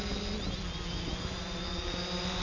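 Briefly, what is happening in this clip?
Quadcopter drone's electric motors and propellers buzzing loudly, heard from the drone's onboard camera, with a rush of wind and prop wash.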